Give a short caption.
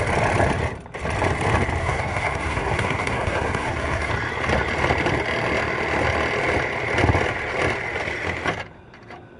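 Cordless reciprocating saw cutting through an air-conditioning condenser coil, in three runs.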